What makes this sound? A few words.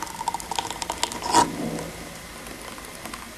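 pouring liquid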